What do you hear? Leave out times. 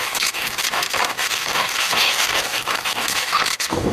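A wrench loosening the bar nuts on a Stihl MS180 chainsaw: a long run of small metallic clicks and scraping.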